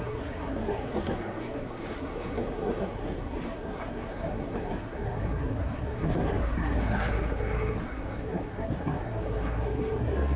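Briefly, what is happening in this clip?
KiHa 110 diesel railcar's engine working hard as it climbs the steep grade toward Kuzakai Pass.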